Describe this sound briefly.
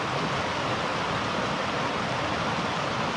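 River water rushing and splashing in a steady, unbroken flow.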